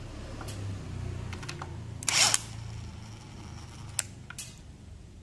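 Small clicks and clinks of loose screws being handled, with a short burst from a cordless brushless impact driver's motor about two seconds in and another starting near the end as it is set on a screw.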